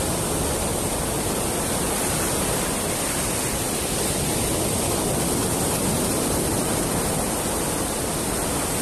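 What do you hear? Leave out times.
Ocean surf breaking among rocks and washing up a sandy beach.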